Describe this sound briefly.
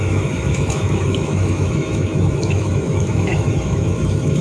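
A ceramic soup spoon scooping and stirring the broth of a fish and vegetable soup in a pot: soft liquid sloshing with a few faint ticks of the spoon, over a steady low hum.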